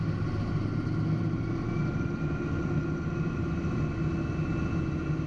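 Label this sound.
car engine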